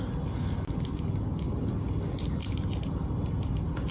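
A few faint, scattered clicks of fingers handling a small metal sewing-machine bobbin case, over a low steady room hum.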